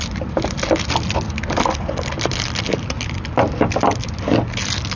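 Packaging being handled: a cigar cutter's cardboard box and its plastic bag rustling, with irregular clicks and two louder knocks a little past halfway.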